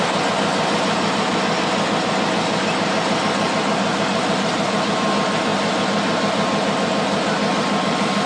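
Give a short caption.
Diesel locomotive's engine running at low throttle, a steady drone, as it moves slowly hauling freight cars.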